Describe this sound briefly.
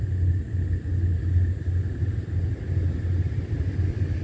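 Diesel locomotive engine working hard under throttle, a deep steady pulsing rumble.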